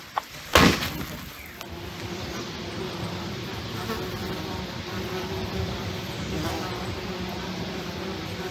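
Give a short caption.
Horse flies buzzing around the camp, a steady drone of overlapping wingbeats that swells and fades as they fly close to the microphone.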